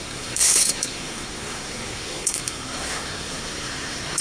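A short rustle about half a second in, then a few small sharp clicks, as fishing rods and reels are handled.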